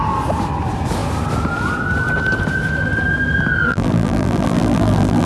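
Ambulance siren wailing in one slow sweep, falling in pitch and then rising again. It cuts off suddenly about three and a half seconds in, leaving a steady background hiss.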